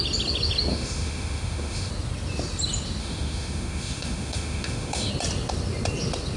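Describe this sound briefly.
Outdoor ambience with birds chirping over a steady low rumble.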